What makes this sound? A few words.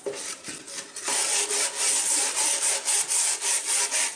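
wire brush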